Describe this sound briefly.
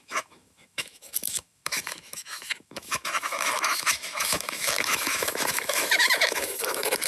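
Hands handling a cardboard phone box and its paper-board inserts: scattered light taps and scrapes.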